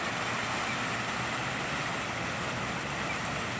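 Steady splashing of a park fountain's water jets falling into its pool, with a low hum of road traffic underneath.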